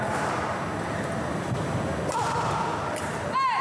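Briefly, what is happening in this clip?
Indistinct voices talking in a large indoor sports hall, with a few sharp knocks or thuds.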